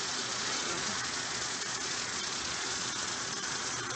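Kitchen faucet running a steady stream of water onto chopped beetroot in a wire mesh strainer in a stainless steel sink, rinsing the beets.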